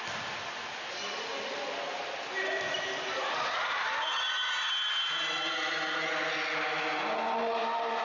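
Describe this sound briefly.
Shouting and chanting voices of players and supporters in an echoing indoor gym during a volleyball rally.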